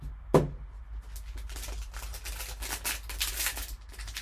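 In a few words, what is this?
plastic wrapper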